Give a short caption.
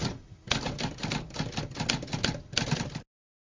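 Typewriter keys clacking in quick, uneven succession.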